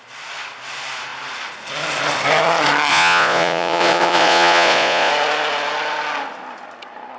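Subaru Impreza rally car's turbocharged flat-four engine at full revs, approaching, passing close by about three seconds in and fading away, its note wavering as it goes. Tyres hiss and scrabble on loose gravel as it passes.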